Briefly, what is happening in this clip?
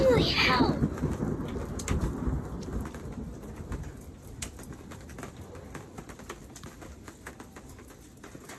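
Close thunder with rain falling.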